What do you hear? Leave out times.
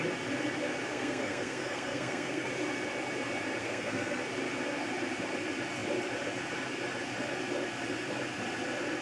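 MakerBot Replicator 2 3D printer running a print: a steady whir from its cooling fan with the stepper motors' faint high tones as the extruder head moves back and forth, without a pause.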